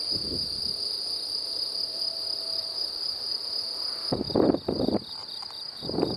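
Steady, high-pitched chirring of crickets, with two brief muffled low sounds about four and six seconds in.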